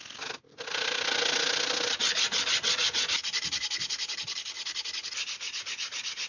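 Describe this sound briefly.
Wooden handle being sanded by hand with abrasive paper: quick back-and-forth rasping strokes of sandpaper on wood.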